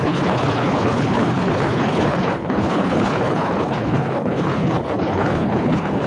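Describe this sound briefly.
Wind buffeting the microphone of a phone carried on a moving motorbike: a loud, steady rushing noise.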